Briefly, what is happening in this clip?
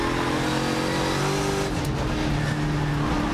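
Touring race car's engine heard from inside the cockpit at race pace, revving hard, its pitch climbing in steps through the gear changes and sweeping down when it brakes for corners.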